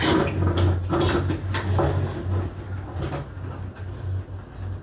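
A few sharp clinks and knocks in the first two seconds, then fainter ones, over a steady low hum.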